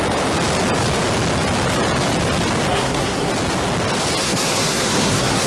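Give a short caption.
Heavy wind rushing over the microphone of a camera moving at highway speed, a loud, steady rush that drowns out any other sound.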